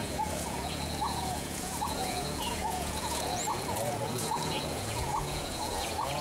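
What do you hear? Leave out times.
Birds calling in scrubland.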